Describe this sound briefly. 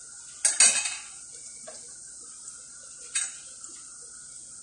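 Bitso (twisted dough sticks) deep-frying in oil with a steady sizzle.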